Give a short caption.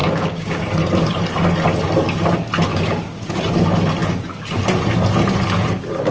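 Kitchen tap running into a plastic basin in a stainless steel sink, with water splashing as hands wash leafy greens in it.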